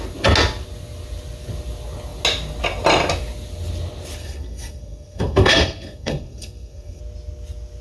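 Several sharp metal clunks and knocks, the loudest about five and a half seconds in, from hands working a car's upper control arm and ball joint free of the front steering knuckle.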